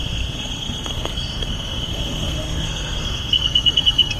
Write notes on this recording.
Laysan albatross dancing ... Sand Island ... Midway Atoll ... bird calls ... Laysan albatross ... canary ... open lavaliers on mini tripod ... voices ... traffic ... doors banging ...